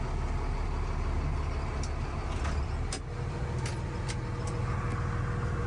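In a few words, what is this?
pickup truck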